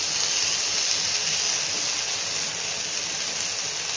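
Tandoori-marinated chicken sizzling in oil on a hot grill pan, a steady hiss.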